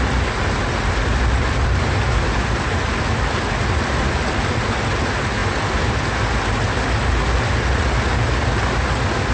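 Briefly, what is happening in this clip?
Steady rain falling on dense broad-leaved foliage such as banana leaves, an even hiss of drops with a low rumble underneath.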